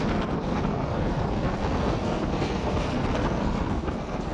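Wind buffeting a microphone held out of a fast-running passenger train, over the steady rumble of the coach on the rails.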